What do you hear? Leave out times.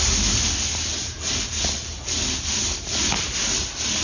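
Paint roller rolling across a drywall wall, a steady hiss broken by several short dips where the stroke changes direction.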